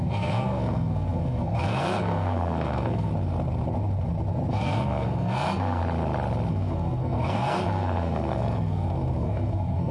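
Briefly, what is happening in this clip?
Pickup truck engine idling through a Flowmaster Super 10 muffler and being revved again and again, each throttle blip rising and falling in pitch. The revs often come two close together, with idle between them.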